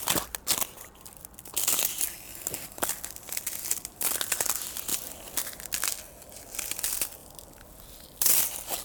Vernou-la-Celle-sur-Seine, France - Frozen bridge
Walking on ice, on a completely frozen bridge above the Seine river.